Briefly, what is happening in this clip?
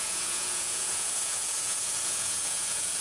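Small electric belt grinder running with a 5160 steel katana blade held against the belt.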